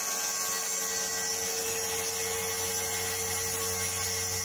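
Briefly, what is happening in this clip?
Makita SP6000 electric plunge saw running and cutting a plywood sheet along its guide rail, a loud, steady whine held throughout.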